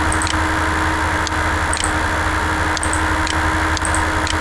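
Computer mouse buttons clicking, about ten faint, irregularly spaced clicks as sketch lines are drawn and a tool is picked, over a steady low electrical hum.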